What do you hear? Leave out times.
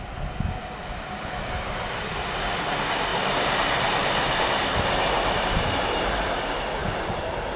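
Double-deck Sydney Trains electric passenger train running through the station on the far track.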